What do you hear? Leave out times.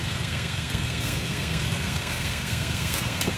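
Steady low engine rumble, with a few faint clicks.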